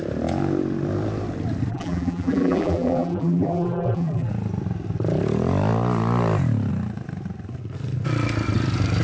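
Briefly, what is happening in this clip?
Small pit bike engine revving up and dropping off several times as the bike is ridden hard and jumped.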